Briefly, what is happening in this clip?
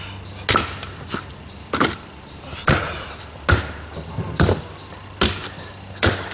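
Axe repeatedly striking a log on a chopping block.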